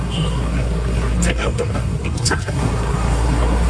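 Auto-rickshaw engine running with a steady low drone while the vehicle drives along, heard from inside the open passenger cabin. A few short clicks and knocks come from the cabin about a second and a half to two and a half seconds in.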